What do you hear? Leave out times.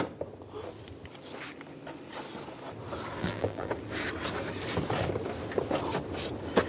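Plastic air-intake duct being worked into place over the throttle body by gloved hands: scattered rubbing, scraping and light clicks of plastic on plastic and rubber.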